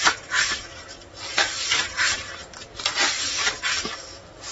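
Glossy pages of an album photo book being turned and smoothed down by hand: a series of short, soft paper rustles and slides.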